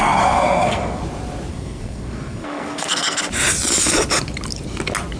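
Plastic lid scraping as it is pulled off a pint cup of ice cream, then close-up wet licking and lip smacking as ice cream is licked off the inside of the lid, a run of short clicks and slurps about two and a half to three and a half seconds in.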